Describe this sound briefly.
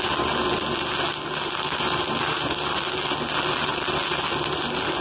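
Stick (SMAW) welding arc crackling and sputtering steadily as a rod electrode runs a bead joining thin 14-gauge square tube to thicker 3/16-inch flat bar.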